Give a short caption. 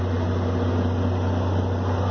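Diesel engine of a Mercedes-Benz 1620 truck droning steadily inside the cab while driving on a highway.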